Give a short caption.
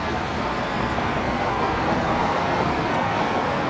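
City street traffic: a steady wash of road noise that grows gradually louder, as a vehicle approaching.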